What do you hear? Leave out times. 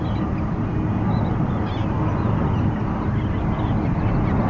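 Steady rumble of landing airliners' jet engines, with many short bird calls chirping over it throughout.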